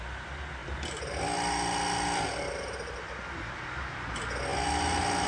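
Opened-up 1970s hermetic freezer compressor buzzing in two spells of about a second and a half each, the first starting about a second in and the second a little past four seconds. It is the kind of sound that, from a refrigerator, means something is wrong with it.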